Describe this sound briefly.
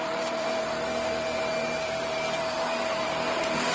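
Hart stick vacuum running on carpet with a steady motor whine over its suction rush, with scattered sharp clicks and crackles as small crunchy debris rattles up the nozzle.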